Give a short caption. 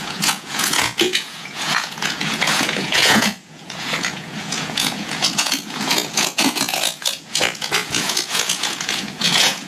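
Tape being pulled off the roll in a series of irregular rips and crackles and wrapped round a pack strap, with handling rustle in between.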